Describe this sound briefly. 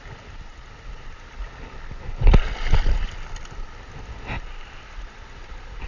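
River water gurgling and sloshing around a wading angler. Irregular knocks and bumps come from close handling of the fishing rod and reel.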